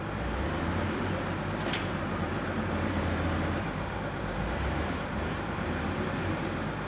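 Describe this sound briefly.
Diesel engine of an old loader running, swelling and easing irregularly as the machine works, with a few sharp short clicks now and then.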